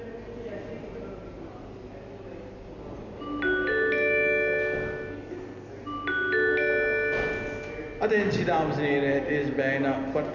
Gerrit Riegveld Academie - Anouncment to close the building
Two people parodying the voice that will announce the closing of the academie like every evening.